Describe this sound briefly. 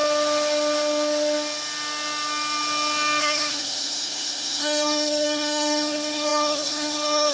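CNC router spindle carving a relief pattern into a wooden door panel. It gives a steady whine over the noise of the bit cutting wood, growing louder in stretches as the cut deepens and eases.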